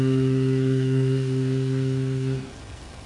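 A woman's voice holding the closing hummed 'mmm' of a chanted Om (Aum), one steady note that stops about two and a half seconds in.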